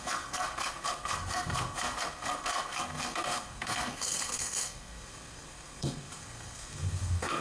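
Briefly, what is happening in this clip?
Metal parts of a JD-4 oil diffusion pump being handled: the jet stack clinking, knocking and scraping against the metal pump housing.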